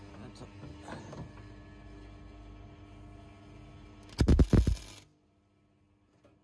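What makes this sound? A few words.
MIG welder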